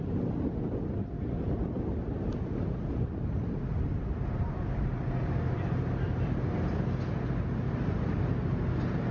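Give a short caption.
Ferry's engines droning with a steady low hum on the open deck, mixed with wind buffeting the microphone and the rush of water.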